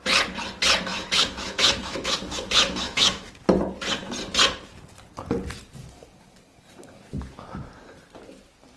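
Hand plane taking shavings off the edge of a wooden board to cut a bevel: a quick run of short cutting strokes, about three a second, for around four seconds, then a few fainter scrapes.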